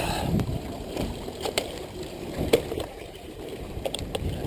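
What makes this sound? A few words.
running water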